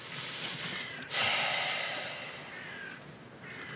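A man breathes in, then lets out a long, heavy breath through the nose, starting suddenly about a second in and fading away.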